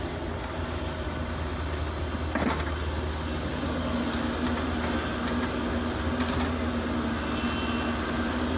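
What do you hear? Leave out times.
Kubota KX121-3 mini excavator's diesel engine running steadily as it digs soil and swings loads into a dump truck.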